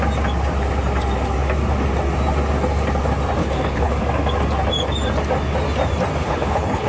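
Bulldozer running steadily, its diesel engine's deep drone under the clatter of steel crawler tracks, with short high squeaks from the track links.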